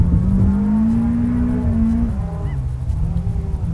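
Distant rally car's engine, a steady drone that climbs slowly in pitch, drops lower a little past halfway, then picks up again.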